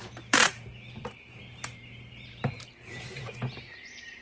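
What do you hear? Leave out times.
Glass dishes clinking and knocking against each other and against a shelf as glassware is handled from a cardboard box and stacked in a cupboard. Over it, small birds chirp in quick repeated bursts in the background.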